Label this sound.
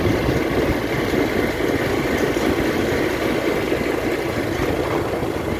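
motorcycle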